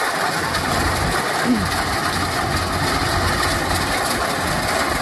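Kubota DC105X rice combine harvester's diesel engine running steadily under load while it cuts and threshes rice, with a brief louder blip at about one and a half seconds in.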